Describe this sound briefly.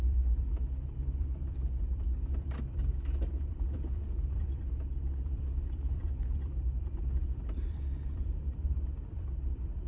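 Low, steady rumble of an off-road vehicle's engine and drivetrain heard from inside the cabin while it crawls along a rough dirt track, with scattered small knocks and rattles.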